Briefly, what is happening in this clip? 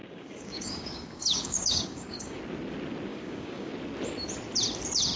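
Outdoor ambience.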